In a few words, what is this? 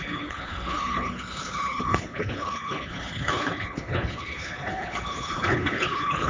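reversing alarm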